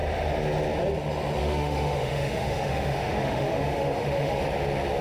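Propeller engine of a skydiving jump plane running steadily on the ground, an even drone.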